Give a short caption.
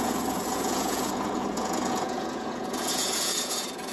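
Abrasive rubbing on a workpiece.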